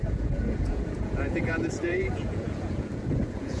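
Outdoor speech with steady wind rumble on the microphone, and a man's voice speaking in short phrases.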